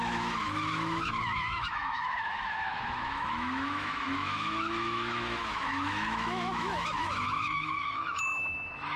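A BMW E34 Touring with a swapped-in S50 straight-six drifting in circles: the engine revs up and down over and over while the rear tyres squeal steadily. Near the end the sound changes to a short high tone.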